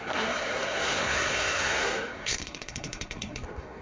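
Milwaukee 18-volt cordless drill running for about two seconds and winding down, then the keyless chuck ratcheting shut in a quick run of about a dozen clicks as it is tightened onto a motor armature's shaft.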